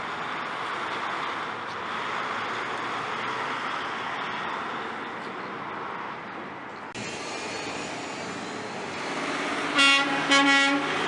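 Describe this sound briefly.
Semi truck horns.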